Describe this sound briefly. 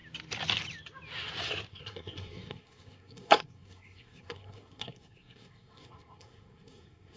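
Handling noises of a cardboard shoebox trap: scattered taps and knocks.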